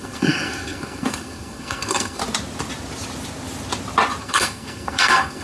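Small hinged metal tin being opened and handled, giving a handful of separate sharp clicks and taps as the lid and its contents are moved. The loudest clicks come in the last couple of seconds.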